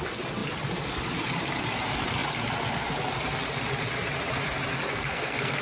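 Stream water running into a stone-walled pool: a steady, even rush of flowing water.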